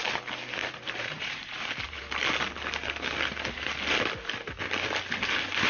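A white mailing envelope being torn open by hand and handled, its material crinkling and rustling in a dense run of small crackles.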